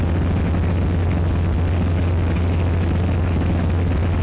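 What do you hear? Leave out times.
Robinson R22 Beta II helicopter in cruise flight, heard from inside the cabin: a loud, steady drone of its four-cylinder Lycoming piston engine and rotors, dominated by a strong low hum.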